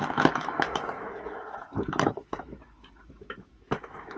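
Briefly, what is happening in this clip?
Paperboard tea box being handled and opened, with scattered clicks and rustles.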